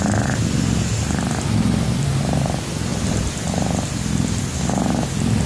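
A tabby kitten purring faintly and steadily while it is stroked on the head, the purr swelling about once a second.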